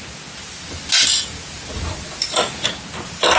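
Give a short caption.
A handful of faint, scattered clicks and light knocks from computer expansion cards being handled and set down.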